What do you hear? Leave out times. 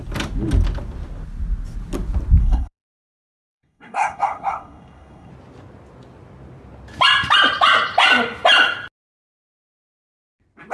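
Dogs barking in several short bursts.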